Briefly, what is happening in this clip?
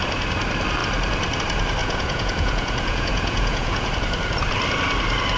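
Small motorbike engine running steadily as the bike rides along, with a rapid, even clatter over a low rumble.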